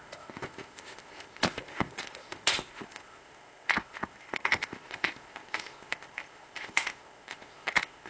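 Raindrops striking a window pane: sharp, irregular ticks and taps, several a second, a few of them louder, during a thunderstorm downpour.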